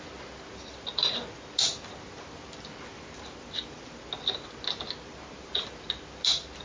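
Self-locking plastic multi-pin wing connectors (Hacker Click Connect) being pulled apart and plugged back together, with two sharp clicks, about two seconds in and near the end, as the plug halves snap together and lock. Lighter plastic ticks and cable rustles in between.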